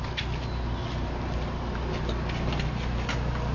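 Steady low machine hum, like an engine or generator running, with a few light footsteps on asphalt.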